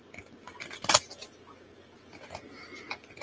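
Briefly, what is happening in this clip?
A few short, scattered rustles and scrapes of paper being handled during crafting.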